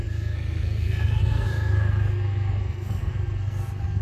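Small motorcycle engine running as it rides up a dirt road, a low steady hum that swells about a second or two in and then eases slightly.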